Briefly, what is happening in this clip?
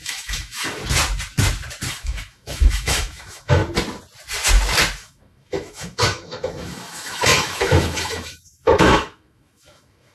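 Irregular kitchen clatter: scattered knocks and scrapes of handled kitchenware.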